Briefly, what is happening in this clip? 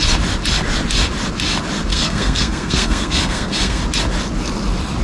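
A 5-weight floating fly line being stripped in by hand, rasping through the rod guides and over the fingers in quick, evenly repeated pulls.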